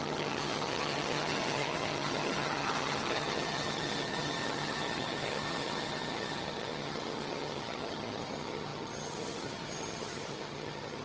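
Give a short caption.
São Paulo Metro train pulling into an underground station and braking to a stop.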